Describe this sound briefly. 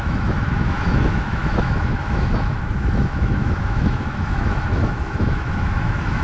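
Steady wind buffeting on a handlebar-mounted action camera's microphone on a road bike riding at about 43–45 km/h, mixed with tyre and road noise.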